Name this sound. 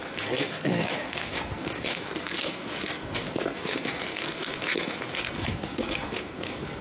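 footsteps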